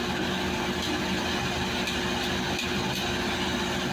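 Pork fat sizzling steadily in a hot non-stick mini rice cooker pot, with a few light clicks of metal tongs against the pot.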